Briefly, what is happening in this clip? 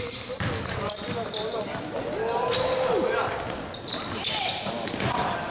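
Basketball game in a reverberant gym: the ball dribbled and bouncing on the hardwood floor, sneakers squeaking, and players calling out indistinctly.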